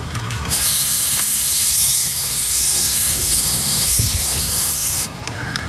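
Plasti Dip aerosol spray can spraying in a long hiss that starts under a second in, stops briefly about five seconds in, then starts again.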